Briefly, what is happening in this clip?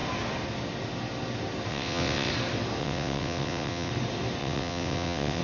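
Okuma Multus U4000 multitasking CNC lathe running, a steady machine hum with several held tones as its milling head moves into position.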